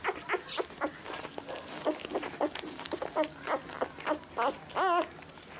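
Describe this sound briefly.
Newborn Labrador puppies squeaking and whimpering as they jostle for their mother's teats: a quick run of short high squeaks.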